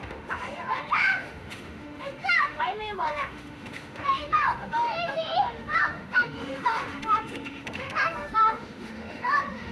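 Several young children calling out and chattering in high voices while playing a running game, in short bursts with brief pauses.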